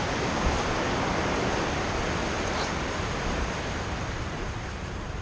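Small surf washing up the beach, with some wind on the microphone: an even rush that slowly fades.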